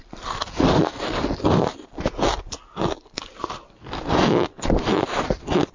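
Close crunching and chewing of fine, snow-like ice being bitten and eaten, in an irregular run of crunches of varying strength, mixed with the gloved hand scooping and crunching through the ice in a plastic bowl.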